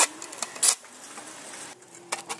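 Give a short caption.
Small metal parts clinking and clattering as they are handled.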